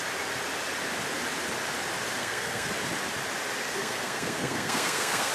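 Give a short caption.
Heavy rain pouring onto paved ground, a steady dense hiss with no let-up.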